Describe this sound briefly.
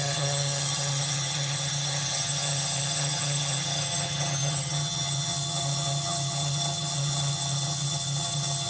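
Small CNC router spindle motor running with a steady hum and a high whine as its engraving bit mills traces into a copper-clad textolite circuit board.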